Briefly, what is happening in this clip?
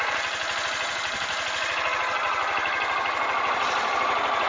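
Honda CBF125's air-cooled single-cylinder four-stroke engine idling steadily, heard close to its exhaust silencer.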